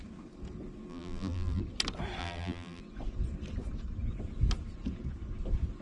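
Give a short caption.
Wind on the microphone and water lapping against a bass boat's hull, a steady low rumble, with scattered small clicks and knocks of rods and reels on the deck.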